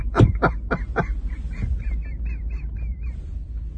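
A man laughing hard: quick loud bursts of laughter for the first second or so, trailing off into a run of high-pitched squeaky wheezes, then dying away.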